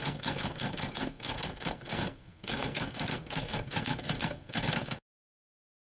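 Mechanical typewriter typing, keys struck about four times a second, with a brief pause a little before halfway; it cuts off suddenly just after five seconds in.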